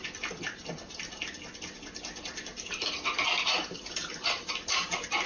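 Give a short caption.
A German Shepherd eating cake off a plate: wet licking and chewing, with the plate clicking and scraping against the floor.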